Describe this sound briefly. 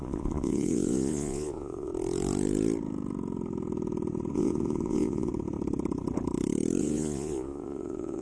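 2007 Honda Ruckus scooter's 49cc four-stroke single-cylinder engine, its exhaust broken, revving up and dropping back again and again as the throttle is opened and shut.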